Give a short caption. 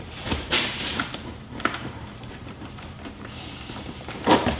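Scattered clicks and knocks of a wrench and fingers working on 8mm bolts inside the cramped cavity behind a Corvette C7's rear fender trim, as the bolts are loosened. A few short soft hisses between them.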